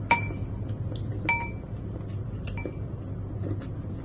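A metal fork and soup spoon clinking against a bowl while eating noodle soup: two sharp clinks with a brief ring about a second apart, then a few lighter taps.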